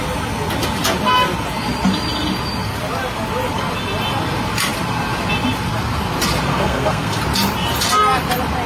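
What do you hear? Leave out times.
Busy street ambience: a steady traffic hum with a few horn toots and background voices. A few sharp metallic clanks, some briefly ringing, come from steel milk cans and the brass pot being handled.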